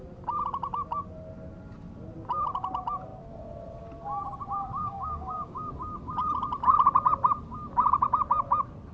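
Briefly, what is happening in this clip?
Zebra dove (perkutut) singing: a string of rapid, trilled cooing phrases, one after another with short pauses.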